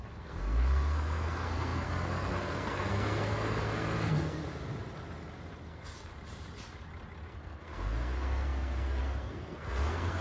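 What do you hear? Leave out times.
Truck-mounted tree spade's diesel truck engine running and revving up in several steps as the hydraulics raise and fold the spade, with a hiss over the engine and a few short clicks.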